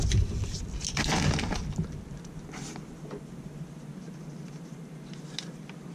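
Handling noise: a hand moving a metal 1/4-inch jack plug and its lead about on a sheet of paper, with short rustles, loudest about a second in, a light click late on and another brief rustle just before the end.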